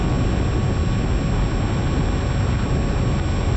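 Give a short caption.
E-flite Aeroscout electric RC plane in flight, heard from an onboard camera: loud wind rumble over the microphone under the steady high whine of its brushless motor and propeller.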